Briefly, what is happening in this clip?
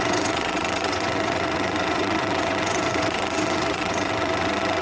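8mm cine film projector running steadily.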